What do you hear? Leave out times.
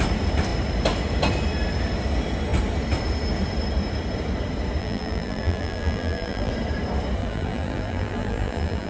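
JR East E655 series "Nagomi" train running past on a station track, its wheels clicking over the rail joints in a long run of sharp clicks over a steady rumble.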